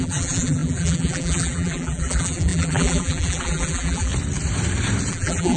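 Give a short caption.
Winter radish leaves rustling and crinkling as hands push through the plants, a crisp, irregular crackle that sounds almost like plastic, over a steady low rumble.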